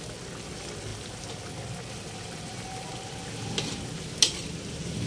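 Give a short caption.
A metal ladle and spatula stirring chicken and carrots in broth in a wok, scraping steadily.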